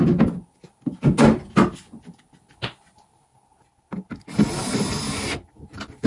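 Plastic tail-light housing handled and pressed into place against the car body, with knocks and one sharp clunk about one and a half seconds in. Then a cordless drill with a socket extension runs for about a second, and starts again near the end, driving on the nut that holds the light.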